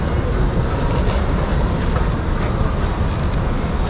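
Steady city street noise: a low, even rumble of traffic at a busy intersection.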